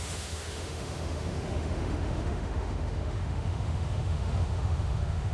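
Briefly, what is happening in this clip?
Class 37 diesel locomotives hauling a rail head treatment train past and away, the English Electric engine's low growl steady throughout.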